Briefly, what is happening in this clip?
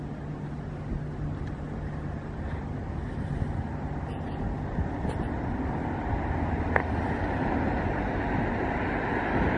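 Steady outdoor rumble.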